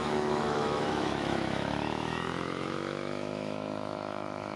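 Bucci BR12 minibike engine revving as the bike pulls away. Its pitch dips about two seconds in, then climbs again and holds, getting a little quieter as the bike rides off.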